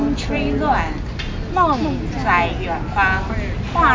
碧湖公園, Taipei City - Poet and the public
Poet and the public, Recite poetry
Zoom H6 XY + Rode NT4
Neihu District, Taipei City, Taiwan, 3 August 2014, 10:49